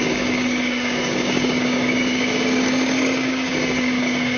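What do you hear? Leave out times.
Handheld electric mixer running steadily, its twin wire beaters whipping butter-and-sugar cookie dough in a glass bowl.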